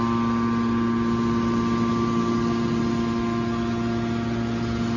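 Hydraulic scrap-metal baler's power unit, its electric motor and pump running steadily: an even hum with a few fixed tones.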